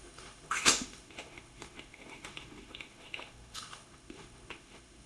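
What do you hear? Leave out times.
Close-miked chewing and wet lip-smacking of a person eating bone-in chicken wings, with sharp mouth clicks throughout.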